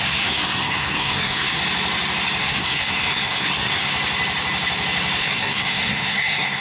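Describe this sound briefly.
Large sawmill band saw running steadily, ripping a long log lengthwise into planks.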